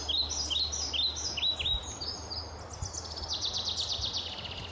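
A songbird singing: a series of short, sharp, high chirps at about three a second, then a fast trill in the second half. A low steady hum of outdoor ambience runs underneath.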